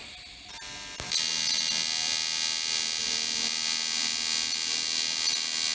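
AC TIG welding arc on 1.5 mm aluminium sheet: a sharp click about a second in as the arc strikes, then a loud, steady buzz as the weld runs.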